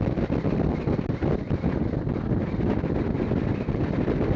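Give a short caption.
Steady wind rush over the microphone of a camera riding on a moving motorcycle, with the bike's engine and road noise underneath.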